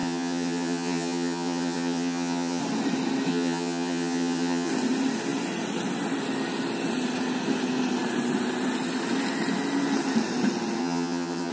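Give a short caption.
Diesel passenger train's engine running, a steady low hum that wavers slightly in pitch.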